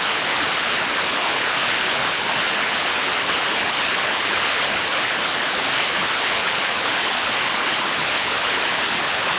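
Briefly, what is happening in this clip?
7-tonne-class kerosene–liquid-oxygen rocket engine firing at steady thrust in a ground hot-fire test: a loud, unchanging rushing hiss.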